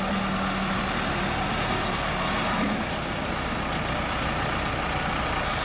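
Case 445T four-cylinder diesel engine of a Case 580 Super L backhoe running steadily.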